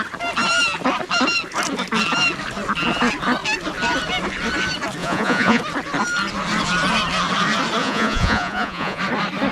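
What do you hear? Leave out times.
A flock of domestic geese honking, many calls overlapping without a pause.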